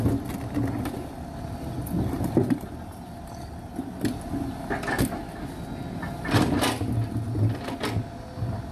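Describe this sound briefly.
Backhoe's diesel engine running, louder in stretches as it works. Irregular sharp knocks and clanks come through it, the sound of the bucket working against rock.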